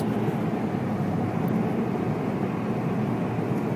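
Steady road and engine noise of a car driving, heard from inside the cabin, with a brief high squeak just after the start.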